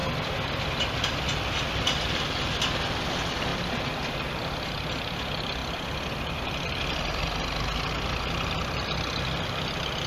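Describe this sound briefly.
Engines of a procession of vintage farm tractors running steadily on the road.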